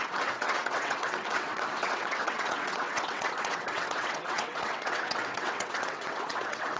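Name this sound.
applause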